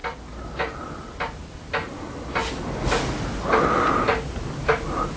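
Old solenoid-powered beam engine running slowly, its mechanism giving a light, even tick about twice a second, with a soft buzzing hiss for about a second just past halfway.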